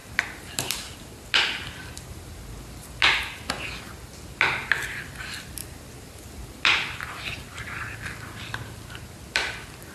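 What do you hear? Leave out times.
Plastic spoon stirring and folding wet slime in a glass dish.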